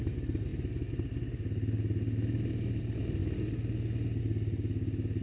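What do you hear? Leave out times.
A 2004 Honda Recon 250 ATV's single-cylinder four-stroke engine running steadily as the quad rides along a dirt trail.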